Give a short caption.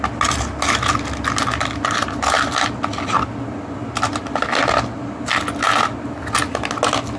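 Irregular light clicks and taps of small batteries and a clear plastic case being handled on a desk, with a steady low hum under them.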